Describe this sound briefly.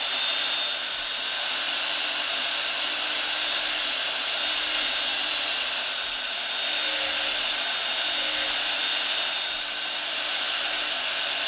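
Sandpaper rubbed by hand in quick strokes along the edges of a plywood piece.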